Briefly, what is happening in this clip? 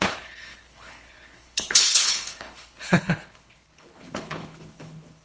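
Metal motorcycle frame parts clattering and knocking.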